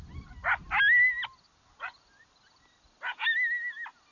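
Coyote bark-howls: sharp barks, each followed by a short, level howl, twice, with single barks in between. A low rumble sounds under the first bark-howl.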